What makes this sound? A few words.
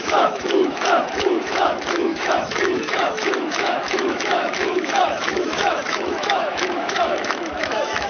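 crowd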